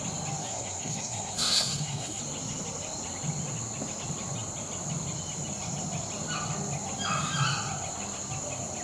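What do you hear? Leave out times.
Steady, high-pitched insect chorus buzzing without a break. A few faint, short bird calls sound over it now and then.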